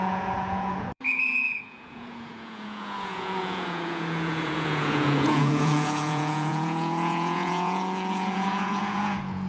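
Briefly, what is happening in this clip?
Peugeot 106 rally car's engine revving hard on a tarmac stage, its pitch climbing and falling again and again as it accelerates and changes gear.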